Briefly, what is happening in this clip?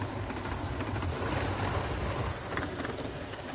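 Model Class 37 diesel locomotive hauling Mk1 coaches along the track.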